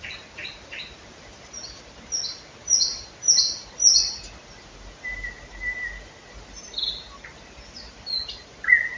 Unnamed Road, Гунча, Вінницька область, Україна - Spring, nightingale singing